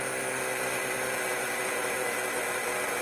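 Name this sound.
nitro engine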